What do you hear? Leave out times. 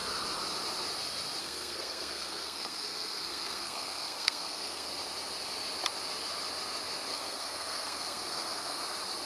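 Steady, high-pitched insect chorus droning without a break.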